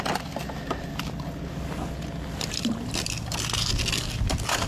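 Handling noise of an ice angler working at the hole: rustling and scraping of clothing and gear with scattered small clicks, over a steady low rumble. The rustling comes in two louder patches, about halfway through and near the end.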